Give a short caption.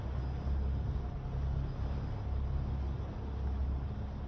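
A motorboat's engine running steadily as the boat moves under way, a low steady hum with water and wind noise over it.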